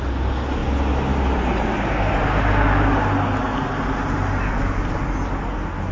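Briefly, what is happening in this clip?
Walking footsteps on a frosty pavement, heard over a steady low outdoor hum.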